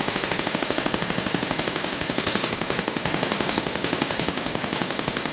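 Model hit-and-miss engine (Duclos 'Odds and Ends' design) driving a model muley sawmill through an engaged cone clutch, belts and pulleys running. The result is a rapid, steady mechanical clatter, many knocks a second.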